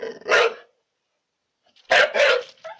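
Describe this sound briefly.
Pit bull barking in loud, separate barks: one bark.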